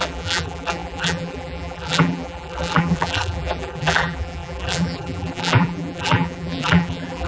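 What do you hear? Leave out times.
Chef's knife chopping firm raw potato and carrot on a wooden cutting board.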